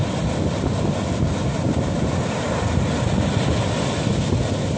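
Sea surf breaking and washing up the beach, with heavy wind buffeting the microphone in a constant low rumble.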